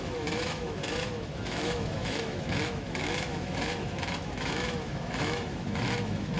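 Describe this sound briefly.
Several racing motorcycle engines running together and being revved in short, repeated blips.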